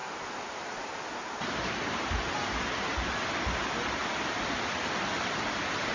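Steady rush of stream water. It steps up louder about one and a half seconds in and drops back suddenly near the end, with a few low bumps on the microphone in the middle.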